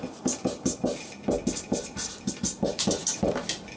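Felt-tip marker squeaking and scratching across paper while writing, a faint series of short, irregular strokes.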